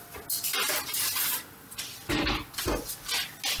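A metal baking tray being drawn out of an oven, with a scraping stretch in the first half. Several knocks and thuds follow in the second half as the tray and oven are handled.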